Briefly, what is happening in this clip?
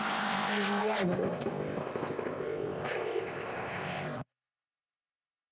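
Rally car engine revving hard as it drives past on the stage, its pitch rising and dipping with the throttle and gear changes.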